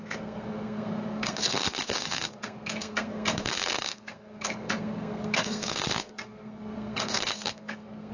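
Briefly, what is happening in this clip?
Wire-feed welder laying short stitch welds along the seam of a steel cab-corner patch panel, closing it up spot to spot.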